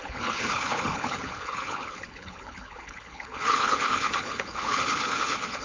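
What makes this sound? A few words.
RC car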